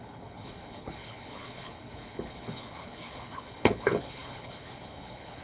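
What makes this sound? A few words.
cooking utensils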